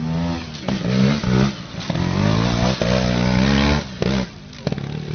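Trials motorcycle engine revving in rising bursts under load on a steep dirt climb, the longest pull from about two to four seconds in, then dropping back to a low idle with a couple of sharp knocks.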